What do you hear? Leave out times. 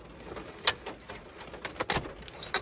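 Cables and small plastic connectors being handled and plugged in by hand: scattered sharp clicks with light rustling and a few soft thuds, as a fibre-optic lead and a power lead are connected to a car's CD changer.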